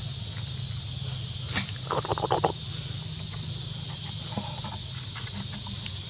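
Macaques moving in dry leaf litter: a short burst of rustling and crackling about two seconds in, over a steady high-pitched background hiss.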